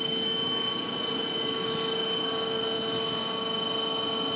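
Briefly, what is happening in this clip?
Container crane's drive machinery running.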